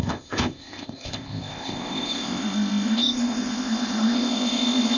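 Hot air rework station's blower spinning up after a few clicks: a hum that rises in pitch, then settles into a steady whir with a hiss of air. The airflow is set a little too high.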